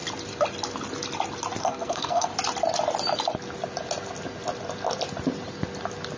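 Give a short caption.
Lamb broth being poured from an aluminium pot into a glazed clay crock, splashing and trickling in two spells.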